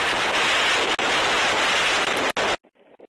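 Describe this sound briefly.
Tornado winds blasting across a doorbell camera's microphone.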